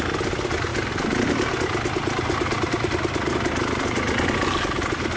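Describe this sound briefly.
Trail motorcycle engine running at low to moderate revs, with repeated short throttle blips as the bike picks its way down a slippery, rocky descent.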